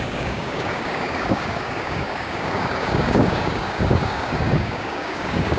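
Water rushing and splashing along a Bavaria sailing yacht's hull as it sails through a short, choppy sea, with wind buffeting the microphone. The rush swells louder near the end.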